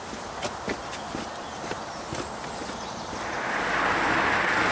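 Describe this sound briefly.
Outdoor walking ambience.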